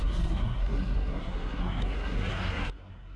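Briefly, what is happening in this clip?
Pickup truck running on a snowy road, heard inside the cab as a steady low engine and road rumble.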